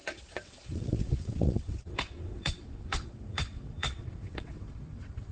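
A hammer striking stone five times in a steady rhythm, about two blows a second, each hit sharp and ringing, as a mason works stone for a wall. Before the blows comes a short low rumble.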